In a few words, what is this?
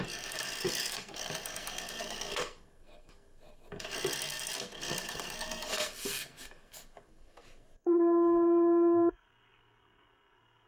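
telephone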